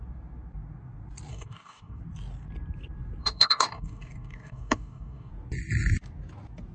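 Handling sounds from small coffee cups: a quick cluster of sharp clicks and taps as the stacked cups are picked up and separated, one more click a second later, and a short rustle near the end, over a low steady hum.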